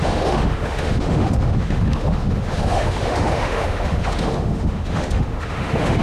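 Wind noise on the microphone over small waves washing at the shore.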